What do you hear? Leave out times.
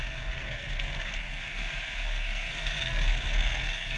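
Onboard sound of a radio-controlled model airplane in flight: its wing-mounted propeller and motor running steadily, with wind rumbling over the camera mounted on the plane.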